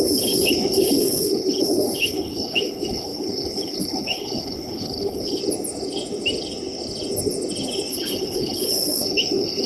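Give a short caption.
Night chorus of crickets and other insects.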